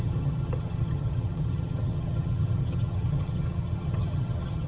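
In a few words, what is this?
trickling water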